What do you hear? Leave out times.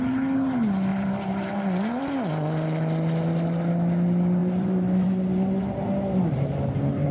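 Ram pickup's Cummins turbo-diesel at full throttle on a drag-strip pass.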